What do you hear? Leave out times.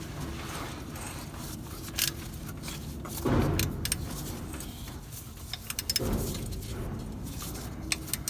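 Scattered metallic clicks, clinks and knocks as a stretch-fit drive belt is worked onto a GM vacuum pump pulley with a clip-on belt installer tool.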